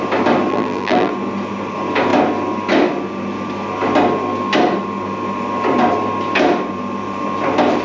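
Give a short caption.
Commercial dough mixer running with a batch of bread dough.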